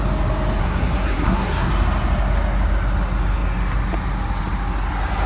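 Steady low background rumble with a faint steady hum, like traffic or an idling vehicle.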